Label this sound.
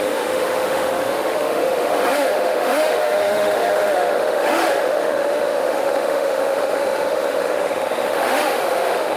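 model engine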